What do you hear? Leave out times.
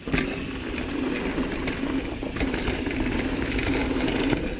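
Mountain bike descending a rough gravel trail: tyres rattling over loose stones and the steady buzz of the rear freehub ratchet while coasting. The buzz and rattle drop out briefly several times.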